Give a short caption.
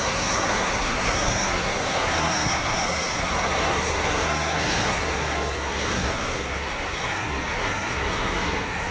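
Onboard sound of a Parkzone F4F Wildcat electric RC plane in flight.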